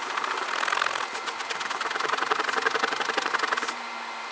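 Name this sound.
polishing cloth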